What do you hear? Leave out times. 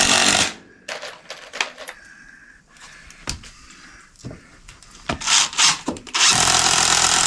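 Cordless drill driving screws into wood blocking: a few short trigger blips.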